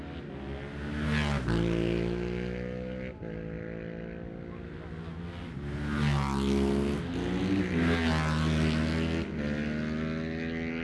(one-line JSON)
{"title": "Jacksons Ln, Scarborough, UK - olivers mount road racing 2021 ...", "date": "2021-05-22 12:25:00", "description": "bob smith spring cup ... twins group B qualifying ... luhd pm-01 mics to zoom h5 ...", "latitude": "54.27", "longitude": "-0.41", "altitude": "144", "timezone": "Europe/London"}